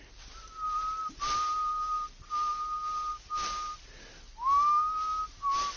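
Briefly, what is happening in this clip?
A person whistling a slow tune in long held notes.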